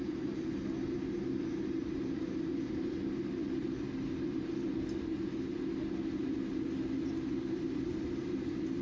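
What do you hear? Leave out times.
Cabin noise inside a taxiing Boeing 787 Dreamliner: a steady hum of the engines at low taxi power and the cabin air, level and unchanging throughout.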